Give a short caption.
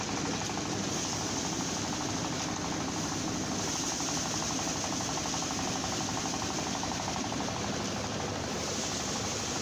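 Motorised rice-paddy thresher running steadily under load as bundles of paddy are fed in, a loud, even, rapid mechanical chatter from its engine and spinning drum.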